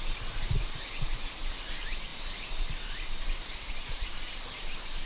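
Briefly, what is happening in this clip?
Outdoor ambience among trees.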